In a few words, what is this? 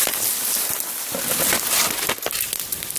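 campfire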